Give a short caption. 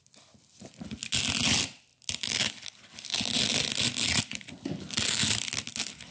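Black hook-and-loop (Velcro) tape peeled apart by hand over and over.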